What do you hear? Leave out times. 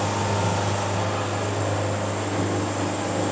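Band sawmill running steadily as its blade saws through a walnut log, a constant machine hum with the noise of the cut.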